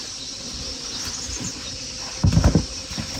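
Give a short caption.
Insects chirping in a steady, high, pulsing chorus, with squash leaves rustling and a few sharper clicks and snaps as someone moves and picks among the vines.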